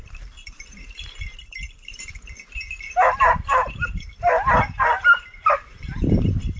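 Hunting hounds barking: a quick run of short, high yelping barks about halfway through, in two bunches. A faint, steady, high tinkling runs underneath.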